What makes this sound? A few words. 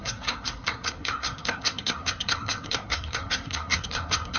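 bottle jack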